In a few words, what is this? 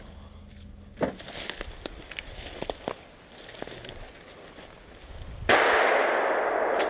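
gunshot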